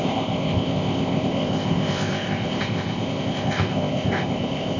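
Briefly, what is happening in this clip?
Workshop heater running with a steady hum and a thin, constant high whine, with a few light clicks from work at the bench.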